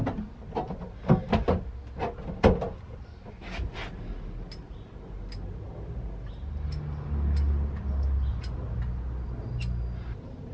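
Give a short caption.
Small hammer tapping along the edge of a thin stainless steel sheet on a wooden cabinet, knocking the panel down at the joint. About a dozen spaced blows, a short pause.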